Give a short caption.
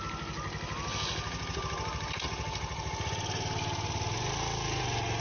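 Suzuki motorcycle engine running at a low idle.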